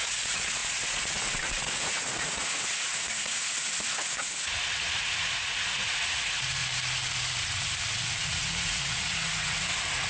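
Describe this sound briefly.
Squid rings sizzling steadily as they fry in a wok.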